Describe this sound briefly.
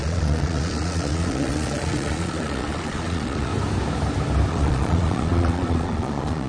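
A motor vehicle's engine running close by at low speed.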